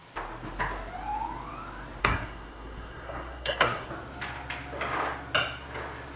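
Metal spoons clinking against ceramic bowls several times as two people eat, over a low steady room hum, with a faint rising squeak about a second in.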